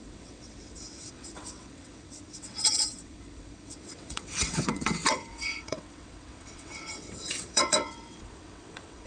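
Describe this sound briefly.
Small plastic clicks and taps from lipstick tubes being handled over a glass tray, with the tip clinking on the glass.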